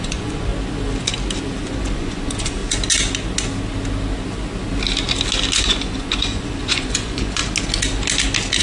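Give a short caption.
Plastic parts of a diecast toy car clicking and tapping as they are handled and pried apart: irregular small clicks in short flurries, with a few sharper snaps.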